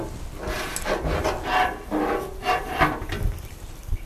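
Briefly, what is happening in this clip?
Wire being wrapped by hand around a bunch of dried statice stems on a wire wreath frame: irregular rustling and rubbing of dry stems against wire.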